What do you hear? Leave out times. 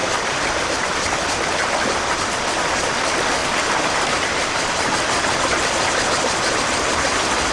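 Steady, even rushing hiss with no speech, unchanging in level.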